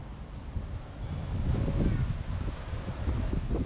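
Wind buffeting the camera microphone: an uneven low rumble that gusts up about one and a half seconds in and again near the end.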